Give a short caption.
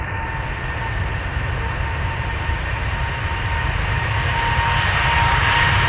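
Airliner's engines running: a steady roar with a high whine, growing louder as the aircraft comes closer.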